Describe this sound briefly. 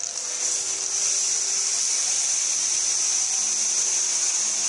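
Steady, loud, high-pitched hiss that holds an even level throughout, with no clear source shown.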